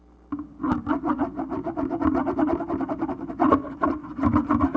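A pen scratching quickly over paper in rapid writing strokes, several a second, that stops suddenly.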